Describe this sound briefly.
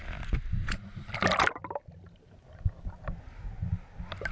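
Water sloshing and bubbling around a waterproof camera at and below the surface of a cave sump, an uneven low rumble broken by irregular knocks and splashes.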